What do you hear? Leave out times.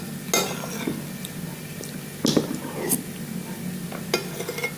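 A metal spoon clinking and scraping against a ceramic bowl as semolina porridge is eaten: about a dozen sharp clinks at irregular intervals.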